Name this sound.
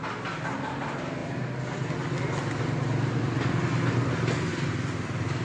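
vehicle engine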